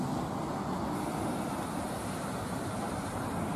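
Steady road traffic noise, an even rumble of passing cars.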